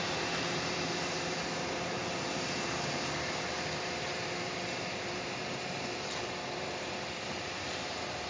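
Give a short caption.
Asphalt paver's diesel engine running steadily at close range, a dense mechanical hum and hiss.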